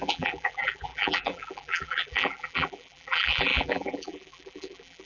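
Rustling and scattered clicks of a chin-mount strap and its plastic parts being handled and threaded around a motorcycle helmet's chin bar; the handling noise thins out after about four seconds.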